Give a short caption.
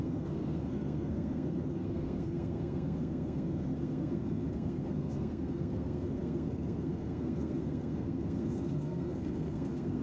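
Steady cabin noise of a Boeing 737 airliner at cruise altitude: a constant low rush of engine and airflow noise heard from inside the cabin.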